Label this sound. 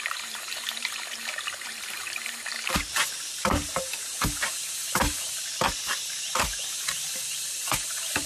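knocking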